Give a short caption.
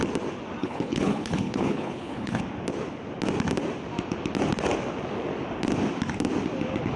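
A 49-shot, 1.5-inch fireworks battery firing shot after shot.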